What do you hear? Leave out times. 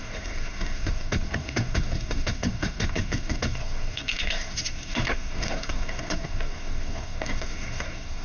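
Light plastic clicks and taps from card-stamping tools being handled.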